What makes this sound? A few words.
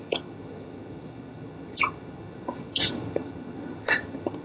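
hands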